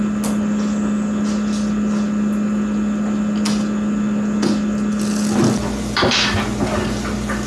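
Small metal clicks of saw chain links, rivets and tie straps being handled and fitted together by hand, with a louder clack about two-thirds of the way in, over a steady low hum.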